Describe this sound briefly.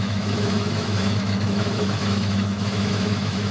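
Metal lathe running at a steady speed, turning a steel shaft between centres with the tool plunged into the cut; a loud, even motor-and-drive hum.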